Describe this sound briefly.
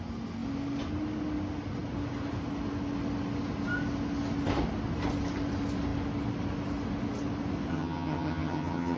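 Heil rear-loader garbage truck dumping a steel commercial dumpster: several metal clanks and bangs as the bin is handled.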